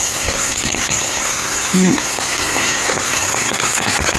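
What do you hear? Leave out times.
Steady rain falling on the bush, with many small drop ticks.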